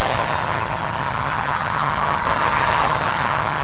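Road traffic passing on a highway: steady tyre and engine noise from cars going by, swelling a little about two to three seconds in as a vehicle passes.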